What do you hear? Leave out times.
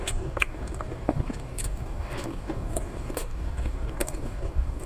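Close-up mouth sounds of eating soft chilled cream buns.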